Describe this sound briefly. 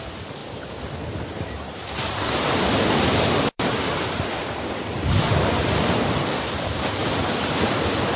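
Small waves breaking and washing up a sandy beach.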